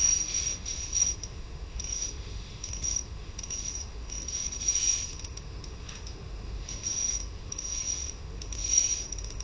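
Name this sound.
animal calls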